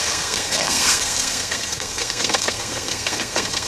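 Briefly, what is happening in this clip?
Irregular light clicks, knocks and rustles of a person moving about inside a truck cab, a hand pressing on the textured seat.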